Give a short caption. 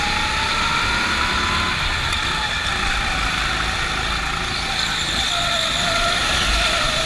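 Go-kart motor heard from on board while racing.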